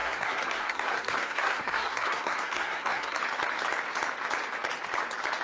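Audience applauding: steady hand clapping from many people.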